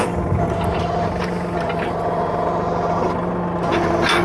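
John Deere 3046R compact tractor's three-cylinder diesel idling steadily. A short click sounds just after the start and a louder sharp clank about four seconds in, from the quick hitch and disc harrow being coupled.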